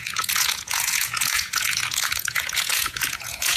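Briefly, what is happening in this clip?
Crinkling and crackling of a small clear plastic wrapper being handled and worked open by hand.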